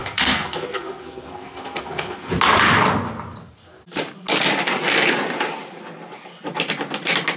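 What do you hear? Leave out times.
A handboard's deck and wheels clacking and landing on a wooden tabletop.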